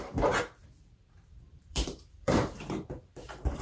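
Short rustling, scraping handling noises as a roll of glue dots and small cardstock pieces are worked by hand on a cutting mat: one at the start, then a cluster of several more from about two seconds in.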